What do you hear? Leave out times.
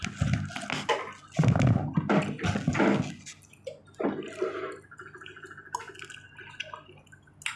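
Close-up eating sounds: wet chewing of mouthfuls of rice, with a metal fork and spoon scraping and clicking against a styrofoam food box in short irregular bursts.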